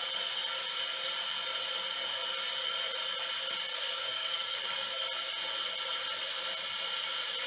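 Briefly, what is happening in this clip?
A steady whirring hiss with a few constant tones in it, unchanging throughout.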